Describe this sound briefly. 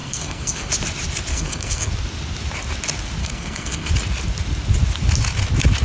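Fillet knife slicing a fillet off a skinned bullhead, with a run of irregular small clicks and crackles as the blade works through the flesh and bones.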